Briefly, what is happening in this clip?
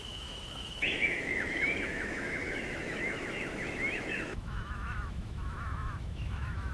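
Wild birds chirping and calling over outdoor background noise, the sound changing abruptly with each scene.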